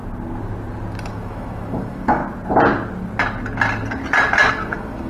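Stainless steel surgical instruments clinking in a steel kidney dish as they are picked through and one is lifted out. There are several sharp metallic clinks over about two and a half seconds, the loudest near the end.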